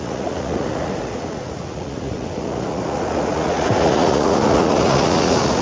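Ocean surf on a sandy beach: a steady wash of breaking waves, with one wave surging up louder about three and a half seconds in before easing off.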